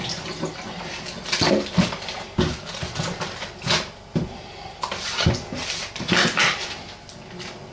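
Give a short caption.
Dishes and utensils clattering at a kitchen counter: irregular knocks, clinks and scrapes as they are handled.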